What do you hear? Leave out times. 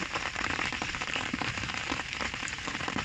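Steady patter of light rain: a dense, unbroken run of small ticks.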